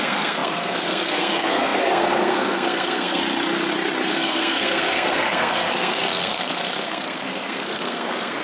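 Several racing lawn mowers' small engines running at speed around a dirt track, a steady drone that dips slightly near the end.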